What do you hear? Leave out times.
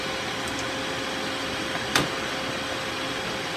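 Desktop PC running with a steady hum from its cooling fans.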